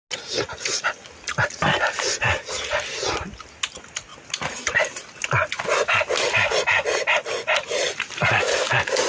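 Two people eating roasted chicken noisily: wet chewing, lip-smacking and sucking at the meat, with short breathy puffs of air between bites, the breathing of a mouth burning from hot chilli sauce.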